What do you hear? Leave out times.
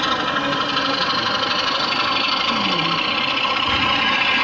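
OO gauge model diesel locomotive running along the layout.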